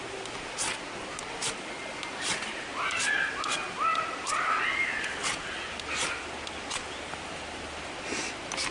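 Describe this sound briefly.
Irregular sharp snaps and clicks of kindling and paper being handled while a campfire is being laid to light.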